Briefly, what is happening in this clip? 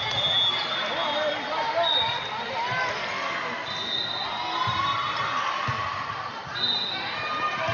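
Volleyball gym with girls' voices calling out and cheering over one another, echoing in a large hall. Through it come short high sneaker squeaks on the court floor and the knocks of balls bouncing and being hit.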